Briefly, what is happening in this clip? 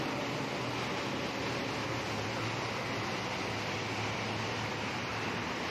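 Steady, loud rush of rain and road traffic on a wet city street, with no break or change.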